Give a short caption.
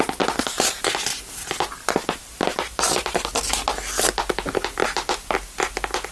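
Close-up handling of crinkly wrapping or packaging, with tearing: many short, irregular crackles.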